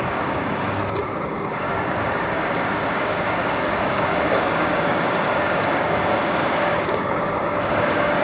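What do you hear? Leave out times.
Truck-mounted hydraulic loader crane working, its drive from the truck's engine giving a steady mechanical drone.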